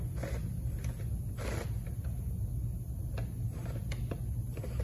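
Scattered light clicks and a few brief scraping knocks as a small cordless screwdriver is fitted to the handle clamp screw on a string-trimmer shaft, over a steady low hum.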